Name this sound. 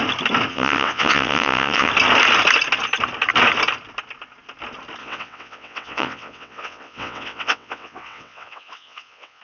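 glider landing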